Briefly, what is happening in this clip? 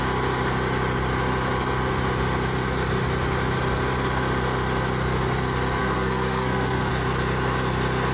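Pressure washer engine running at a steady speed with an even, unchanging hum while the wand sprays.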